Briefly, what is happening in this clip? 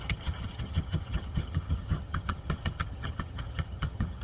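Paper towel being pressed and dabbed over raw fish fillets on a paper-lined metal tray: a run of irregular small crinkling clicks and taps with low handling rumble underneath.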